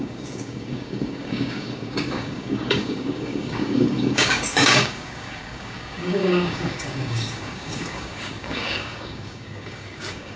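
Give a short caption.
Metal cookware clinking and scraping.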